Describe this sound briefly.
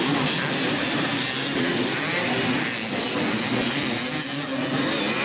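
Several motocross dirt bike engines revving, their pitch rising and falling repeatedly as the riders work the throttle and shift through the track.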